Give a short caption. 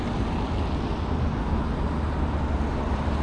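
Street traffic.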